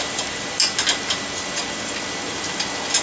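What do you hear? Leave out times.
A handful of light, irregularly spaced metallic clicks and taps from tools and parts being handled while a mountain bike's bottom bracket is fitted.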